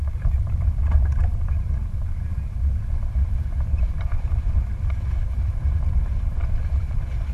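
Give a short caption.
Wind buffeting the microphone of a camera on a moving bicycle, a steady low rumble with road and tyre noise beneath it.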